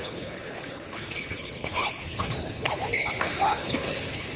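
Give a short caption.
Doubles badminton play on a hardwood gym floor: repeated sharp racket strikes on the shuttlecock and short squeaks of sneakers on the floor, echoing in a large gym hall.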